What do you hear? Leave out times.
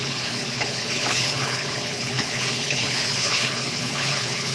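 Diced onion and chunks of raw meat sizzling in a stainless steel pot while a wooden spoon stirs them.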